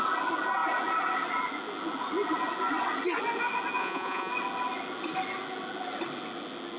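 Boxing-hall ambience with voices calling out from around the ring, and one sharp smack about three seconds in.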